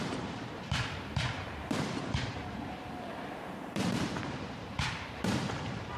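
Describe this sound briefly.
Aerial firework shells bursting in an irregular series of sharp bangs, some coming two or three in quick succession, each trailing off in a short echo.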